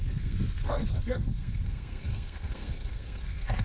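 Heavy wind noise on the microphone of a mountain bike descending a rough dirt trail, with the bike rattling and sharp knocks as it hits bumps and rocks. A short voice call comes about a second in.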